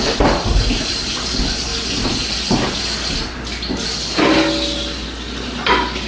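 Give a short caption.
Kitchen tap running steadily into a sink, with dishes and pans knocking and clinking against each other several times.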